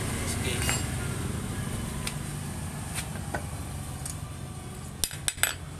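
Metal hand tools clinking against each other and the floor: a few scattered light clicks, then three sharp clinks close together near the end, over a low steady rumble.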